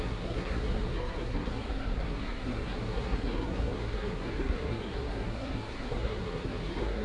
太平區太堤東路99號, Taichung City - Next to the gravel yard
Next to the gravel yard, Traffic sound, Sand treatment plant, Binaural recordings, Sony PCM D100+ Soundman OKM II
Taiping District, Taichung City, Taiwan, 1 November, ~17:00